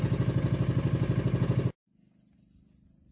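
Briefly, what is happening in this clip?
Outrigger boat's inboard engine running steadily with a fast, even pulse.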